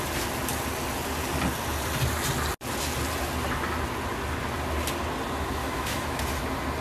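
Steady low hum with a soft hiss from a pan of pork and vegetables cooking on a gas stove, with a few faint ticks. The sound drops out for an instant about two and a half seconds in.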